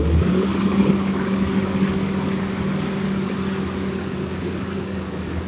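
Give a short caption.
Wheel loader's diesel engine running steadily under work, its pitch shifting a little as it is worked.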